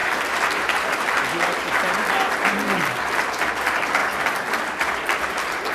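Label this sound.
applause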